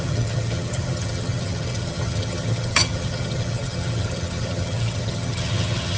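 Boneless chicken pieces sizzling as they fry in oil and butter in a pot, stirred with a silicone spatula, over a steady low hum. A single sharp tap about two and a half seconds in.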